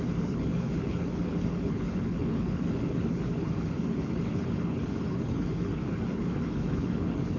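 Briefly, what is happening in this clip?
Steady in-cabin noise of a Boeing 737-800 on approach, heard from a seat over the wing: its CFM56-7B engines and the rushing air make a constant low rumble with a steady hum running through it.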